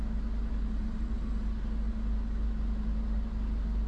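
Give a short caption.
Car engine running with a steady hum and low rumble, heard from inside the car.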